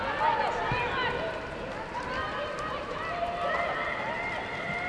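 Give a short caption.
Women footballers shouting and calling to one another during play, several high voices overlapping and too distant to make out words.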